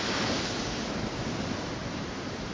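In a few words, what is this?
ocean waves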